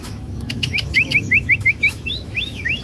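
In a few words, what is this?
songbird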